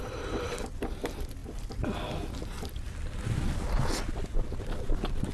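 A person eating close to the microphone: chewing and mouth sounds with scattered short clicks, growing busier and louder about three and a half seconds in, over a low steady rumble.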